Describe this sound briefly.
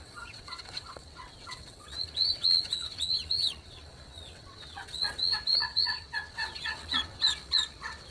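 Ducklings peeping in short, high, rising calls.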